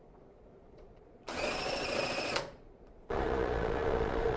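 A cordless drill whines for about a second as it spins the lathe's three-jaw chuck key to clamp the part, then stops abruptly. Shortly after, the metal lathe starts suddenly and runs steadily with a hum.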